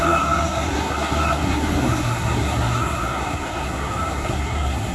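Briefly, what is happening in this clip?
Dennis Elite 6 side-loader garbage truck.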